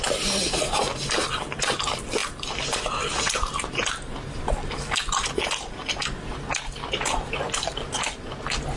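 Close-miked chewing of grilled bone-in beef: irregular wet smacks and crackly bites, several a second.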